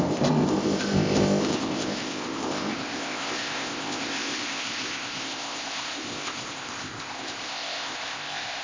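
Steady rain falling during a thunderstorm, with a low rumble of thunder in the first two or three seconds that dies away.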